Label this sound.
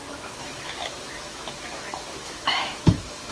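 laughter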